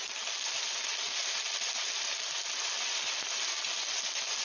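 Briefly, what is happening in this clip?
Chuck roast searing in hot oil in a Dutch oven.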